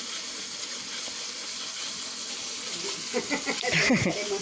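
Chili paste with anchovies sizzling steadily in a wok as it is stirred with a ladle. About three seconds in, a brief louder burst of sound rises over the sizzle.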